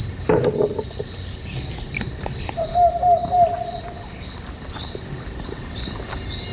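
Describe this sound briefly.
Crickets chirping in a steady pulsing trill.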